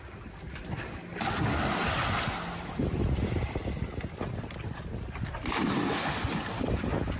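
A person jumping off a boat and splashing into lake water, a sudden splash about five and a half seconds in, with wind noise on the microphone.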